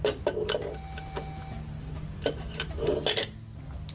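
Light metallic clicks and ticks, about six separate ones, as the blade carrier is pulled out of a vintage Twinplex stropper and the double-edge razor blade is unclipped from it. The loudest clicks come about a quarter second in and just after three seconds.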